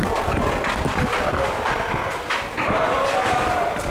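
Footsteps knocking irregularly on hard concrete, a person climbing the stairs of an unfinished building, with faint voices in the background.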